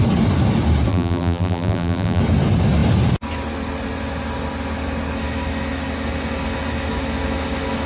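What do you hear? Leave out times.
A Boomerang shuttle roller coaster's train rumbling along its steel track, loud and rising and falling.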